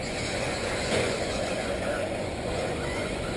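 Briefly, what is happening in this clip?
1/8-scale electric RC off-road buggies racing on the track, heard as a steady rushing noise with no clear motor pitch.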